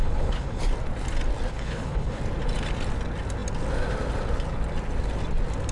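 Wind rumbling over a lavalier microphone's furry windscreen as a hybrid road bike is ridden along a paved path, a steady low buffeting mixed with tyre noise and a few faint mechanical clicks from the bike.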